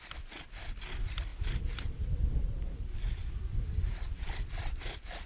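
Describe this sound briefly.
Bow drill in use: a wooden spindle, spun back and forth by a stick bow strung with a bootlace, grinds rhythmically into a wooden hearth board under a stone bearing block.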